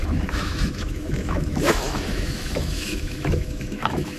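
Outdoor ambience on a bass boat: low wind rumble on the microphone and water against the hull, with a faint steady hum. A short sharp sound about two seconds in.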